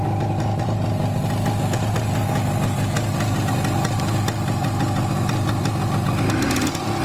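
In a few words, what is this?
motorcycle engine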